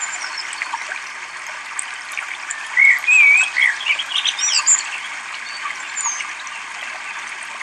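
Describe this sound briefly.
Many small birds chirping and calling over a steady hiss of running water.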